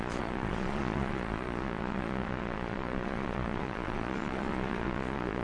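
Large container ship's engine droning steadily: a constant low hum over an even wash of outdoor noise.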